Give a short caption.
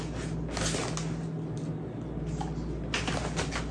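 Plastic bags crinkling and rustling as lab supplies are rummaged out of a cardboard box.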